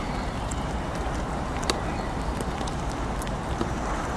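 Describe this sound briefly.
Steady rain with scattered sharp drips tapping irregularly, over a low rumble.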